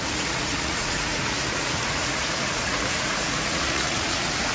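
Small artificial waterfall in a water-park pool: a steady rush of falling water splashing.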